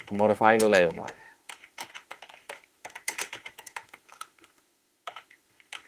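Typing on a computer keyboard: a quick, irregular run of key clicks that thins out near the end.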